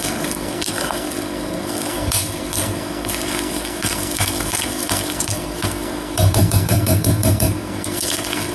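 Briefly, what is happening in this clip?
Metal fork stirring and mashing crumbly cookie dough in a glass bowl, clinking against the glass at irregular intervals.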